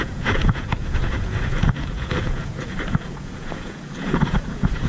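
Wind buffeting the camera microphone as a low rumble, with a few irregular knocks and rustles of handling and movement.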